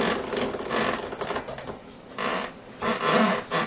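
Irregular rubbery rustling, scratching and creaking as latex balloons are handled and rubbed together, with no pop.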